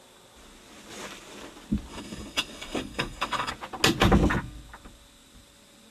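Rustling that builds into a quick run of clattering knocks and clicks, loudest about two-thirds of the way through, then stops.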